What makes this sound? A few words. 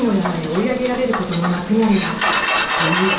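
woman's voice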